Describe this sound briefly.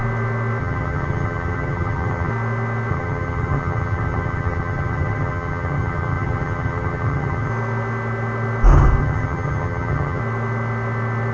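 Steady electrical hum made of several held tones over a flat hiss.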